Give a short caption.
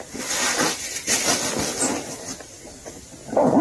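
Backpack being packed by hand: scattered rustles, short clicks and zipper-like sounds as things are handled and stuffed inside.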